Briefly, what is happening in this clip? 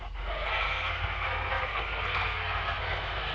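Electric motor and gearbox of a Tamiya High-Lift F-350 RC scale crawler whining as it drives over a rocky trail.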